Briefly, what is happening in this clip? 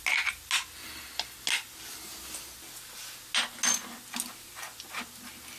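Rubbing oil onto the threads of a socket-head bolt.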